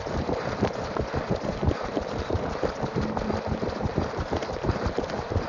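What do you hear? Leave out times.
Footsteps on a lightly snow-covered dirt trail, a steady rhythmic tread.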